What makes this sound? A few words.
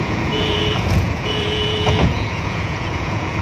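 car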